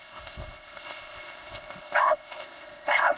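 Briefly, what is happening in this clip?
Hounds giving mouth while working a scent track: scattered short chop barks, with a few longer drawn-out bawls among them, at irregular intervals.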